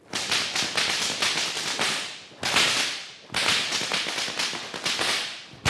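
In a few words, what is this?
whip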